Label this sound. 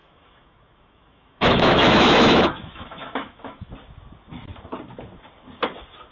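bang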